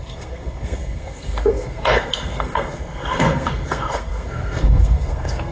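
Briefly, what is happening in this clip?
Scattered light clicks and knocks of bicycle parts being handled as the handlebar and stem are fitted onto the steerer tube, over a steady low hum.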